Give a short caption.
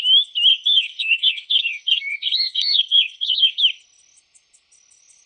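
Lesser seed finch (curió) singing.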